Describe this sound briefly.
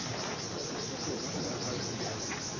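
Insects chirping steadily outdoors in a high, rapidly pulsing trill, with faint distant voices underneath.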